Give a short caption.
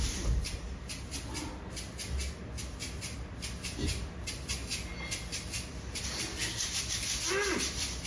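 Taiko stage percussion.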